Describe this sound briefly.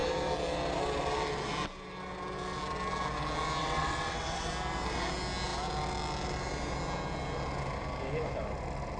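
Motorcycle engine idling steadily.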